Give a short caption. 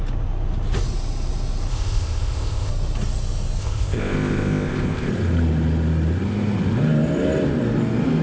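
Semi truck's diesel engine idling with a steady low drone, with a few sharp clicks.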